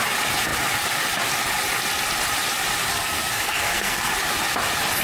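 A few light, scattered taps and clicks of a spoon against a plastic colander and pot as cooked pasta is scooped out, over a steady quiet hiss.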